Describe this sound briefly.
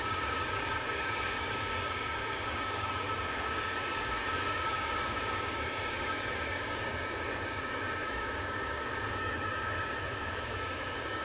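Tupolev Tu-22M3's two Kuznetsov NK-25 turbofans running at ground idle: a steady jet whine over a rushing hiss.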